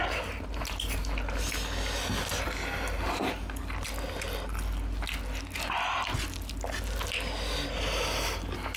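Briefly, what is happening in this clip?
Close-miked eating: chewing and lip-smacking with many small wet clicks as two people eat chicken curry and rice with their hands, over a steady low hum.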